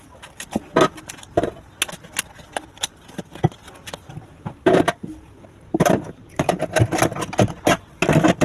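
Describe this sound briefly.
Small desk items being handled and set down on cardboard boxes: irregular knocks, taps and light scrapes.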